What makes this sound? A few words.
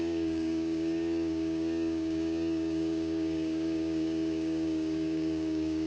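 model engine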